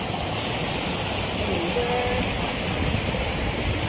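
Shallow stream water running over granite slabs and boulders, a steady rushing.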